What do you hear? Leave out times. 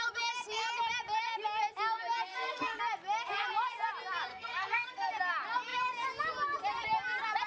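A crowd of children shouting and talking over one another, many high voices at once.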